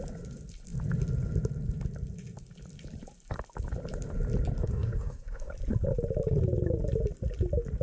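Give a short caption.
Underwater sound picked up by a camera on a spearfishing dive.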